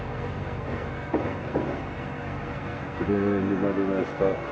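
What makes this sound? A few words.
wind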